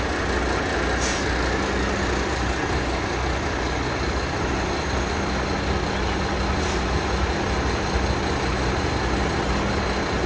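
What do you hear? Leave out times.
Heavy diesel truck engine running steadily.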